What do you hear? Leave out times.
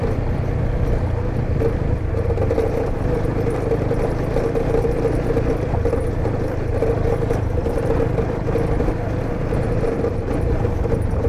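TVS Apache RTR 160 4V's single-cylinder engine running under way at low speed, with a bassy exhaust note.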